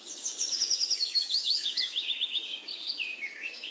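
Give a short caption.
Birds singing.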